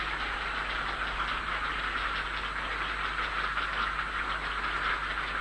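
Grey heron nestlings begging, several chicks at once, in a continuous rapid clattering chatter. A low steady hum runs underneath.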